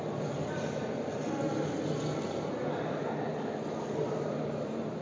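Steady, loud background din of a large, echoing sports hall: indistinct voices blended with constant room noise, with no single sound standing out.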